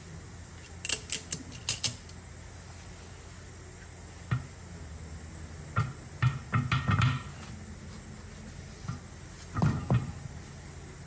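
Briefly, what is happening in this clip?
A small tractor tire on its rim, with a ratchet strap around it, being handled.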